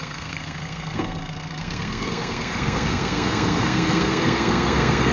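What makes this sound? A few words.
backhoe loader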